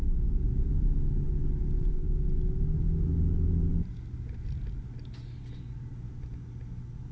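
Car driving, heard from inside the cabin: a loud, low road and engine rumble. About three and a half seconds in it drops abruptly to a quieter, steady low hum with a few faint ticks.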